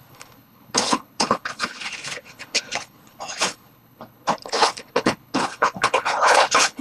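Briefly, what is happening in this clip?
The plastic wrap and cardboard of a 2020-21 Panini Absolute basketball card box being torn open, and its foil card packs handled. The sound comes as irregular spells of tearing and crinkling, with short silent gaps between them.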